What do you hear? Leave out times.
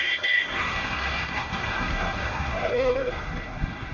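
Road traffic passing on a town street.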